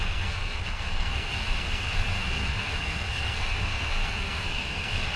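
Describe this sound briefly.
Wind buffeting a helmet-mounted camera's microphone while mountain bike tyres roll fast over a dirt fire road.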